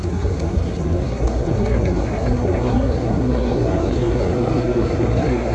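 Steady low rumble of the Space Shuttle orbiter Endeavour rolling out on the runway after touchdown, with birds chirping briefly several times, most of them one and a half to two and a half seconds in.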